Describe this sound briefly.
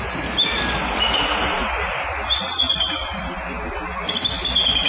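An eagle calling.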